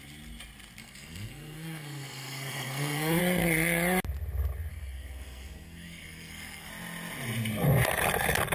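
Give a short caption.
Rally car engine approaching and sliding through a corner on a snowy gravel road, its pitch rising and falling as the throttle is worked and gears change, loudest as it accelerates away before stopping suddenly.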